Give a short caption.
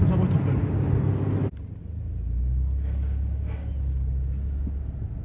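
Road traffic: car engines running and passing by.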